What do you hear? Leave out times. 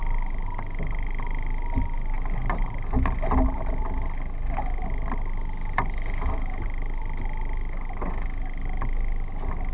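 Small fishing boat afloat.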